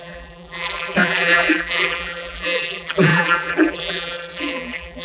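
Two people laughing breathily in several short bursts, with gasps and hard breaths between them, their mouths burning from spicy noodles.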